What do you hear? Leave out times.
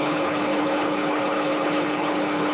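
Electric meat grinder running steadily, its motor giving a constant even-pitched hum while meat is forced through the cutting plate and extruded as mince.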